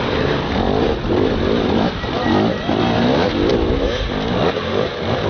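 Dirt bike engines revving up and down in short, rapid throttle bursts as they claw over rocks, more than one bike at once.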